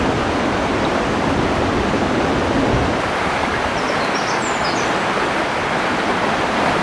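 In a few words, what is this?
stream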